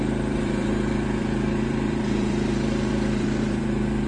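Portable gasoline generator running steadily at an even engine speed while it is being topped up with fuel.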